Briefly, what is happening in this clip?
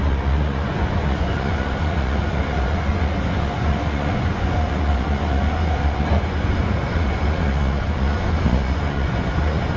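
Subway train noise heard from inside the car: a steady low rumble of the train running, with faint high whining tones over it.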